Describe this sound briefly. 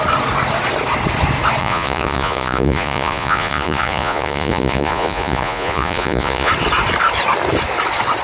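Black Labrador and Airedale Terrier wrestling: low growling from the dogs, with scuffing on gravel.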